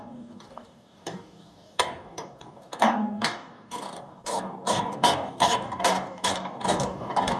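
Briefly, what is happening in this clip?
Hand ratchet wrench clicking in quick runs, worked back and forth on a fitting at the dryer's gas burner assembly.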